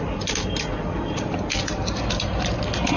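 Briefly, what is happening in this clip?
Scattered light clicks and taps from a small battery-powered micro drilling pen being handled as its rechargeable cell is fitted and the barrel screwed tight.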